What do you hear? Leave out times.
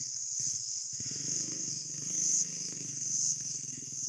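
A steady, high-pitched insect chorus drones throughout.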